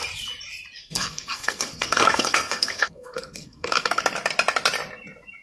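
Pug puppy snuffling and scuffling at a red ball. The sound comes in two bursts of rapid clicky noise, one starting about half a second in and the other about three and a half seconds in, then fades out.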